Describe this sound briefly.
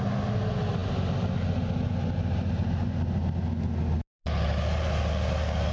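Fendt 930 Vario tractor's six-cylinder diesel engine running steadily under heavy load while pulling an eight-furrow plough through wet ground.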